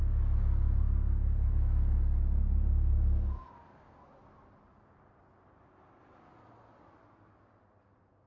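A loud, steady low motor drone that cuts off abruptly just under three and a half seconds in, leaving only faint background noise.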